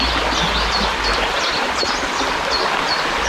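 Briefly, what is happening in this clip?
River current rushing steadily over stones.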